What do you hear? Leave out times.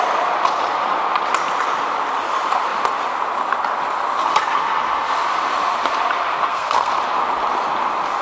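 Indoor ice hockey rink during play: skates scraping and sticks on the ice, with echoing distant calls from players.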